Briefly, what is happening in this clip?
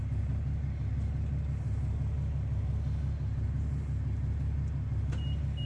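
BMW HP4 motorcycle's inline-four engine running with a steady low rumble.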